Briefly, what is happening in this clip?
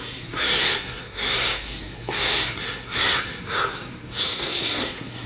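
Blowing on and slurping hot noodle soup.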